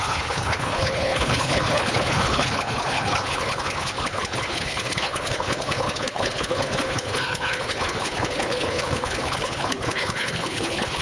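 Single-cylinder engine of a vintage tractor running steadily with a rapid, even knocking beat as the tractor is driven along.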